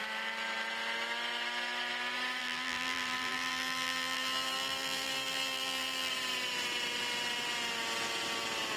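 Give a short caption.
Propeller motors of a remote-control blimp, running close to the on-board camera's microphone.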